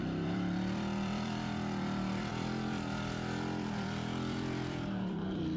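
Off-road truck's engine revving hard through a deep mud crossing, its pitch wavering up and down as the tires dig into the mud, then easing off near the end.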